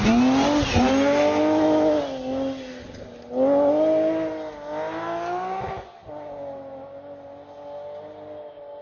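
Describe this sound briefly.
Rally car engines revving hard, their pitch climbing and dropping repeatedly with gear changes as the cars come through.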